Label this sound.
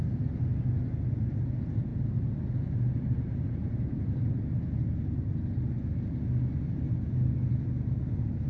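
boat engine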